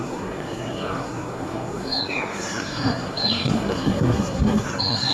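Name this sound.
wooden box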